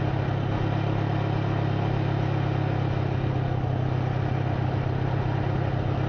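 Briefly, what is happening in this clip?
Honda Rebel 500's parallel-twin engine running at a steady cruising speed, a steady low drone.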